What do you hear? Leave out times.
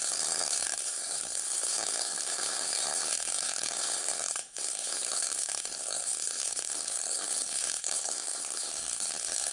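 MIG welding arc running a bead on quarter-inch steel plate.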